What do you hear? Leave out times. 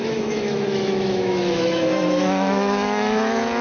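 Racing motorcycle engines at high revs, several at once, their pitch climbing and dropping as the bikes accelerate and brake through the corners.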